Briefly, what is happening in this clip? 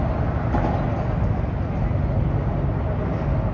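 Steady low rumble of city road traffic, unbroken throughout, with indistinct voices faintly in the background.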